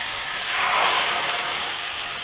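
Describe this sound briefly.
Hot oil with fried dried mint and chili flakes sizzling as it is poured from a small frying pan onto tarhana soup.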